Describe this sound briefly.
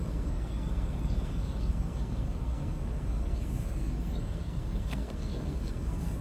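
Outdoor ambience.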